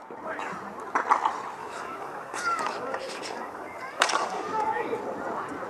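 Low, indistinct voices and rink chatter at an outdoor dek hockey game, with a few sharp clicks and one loud sharp knock about four seconds in.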